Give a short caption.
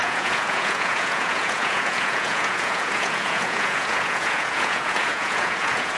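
A large theatre audience applauding steadily, many hands clapping at once.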